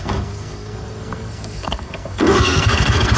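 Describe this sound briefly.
Single-cylinder petrol engine of a Rabbit Mower ride-on lawn mower being started.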